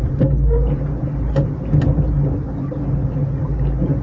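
Small open motorboat under way on a lake: a steady low rumble of wind and water against the hull with a steady motor hum, and a few sharp knocks, one about half a second in and two more near the middle.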